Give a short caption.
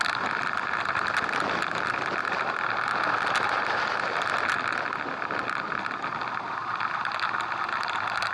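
Motorcycle engine running at speed, mixed with wind rushing and buffeting over a bike-mounted microphone.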